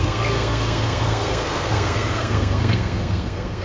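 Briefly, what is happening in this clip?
Motor vehicle engine running close by.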